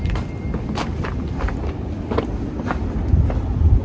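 Footsteps on a gritty stone floor in old masonry ruins, about two steps a second, over a low rumble.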